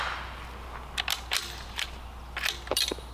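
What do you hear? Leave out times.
A .22 LR shot from a Bergara B-14 bolt-action target rifle.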